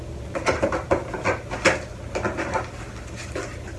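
Irregular rustling and light clicks and knocks of items being rummaged out of the bottom of a book subscription box.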